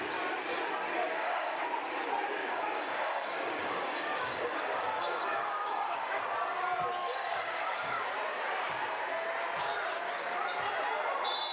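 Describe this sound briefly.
A basketball dribbled on a hardwood gym floor, thumping repeatedly over the chatter of a crowd in a large gym.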